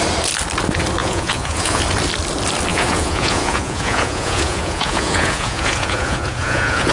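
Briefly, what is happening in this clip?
A wash mitt rubbing over a foam-covered car bumper, with scattered light clicks and squishes and footsteps on wet, soapy pavement.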